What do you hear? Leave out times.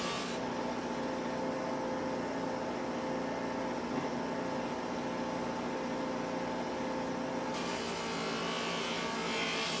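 Bench grinder fitted with a buffing wheel running steadily, with the hissing rub of a steel knife blade pressed against the spinning wheel to buff off rust.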